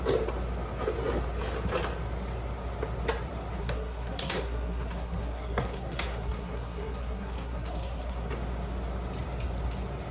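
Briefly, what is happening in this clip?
Crab legs being pushed down into a pot of gumbo.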